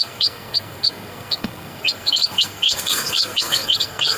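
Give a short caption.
Newly hatched chicken chicks peeping: quick runs of short, high-pitched peeps.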